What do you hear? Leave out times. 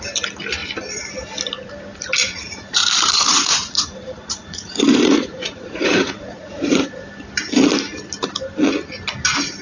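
Close-miked eating sounds: wet chewing and lip smacks over Maggi noodles, with steel forks clinking and scraping on steel plates.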